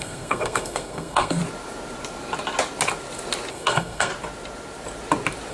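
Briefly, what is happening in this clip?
Side cutters snipping the excess leads of freshly soldered electrolytic capacitors on a circuit board.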